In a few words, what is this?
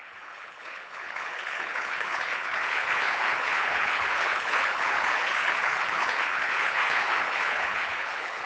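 crowd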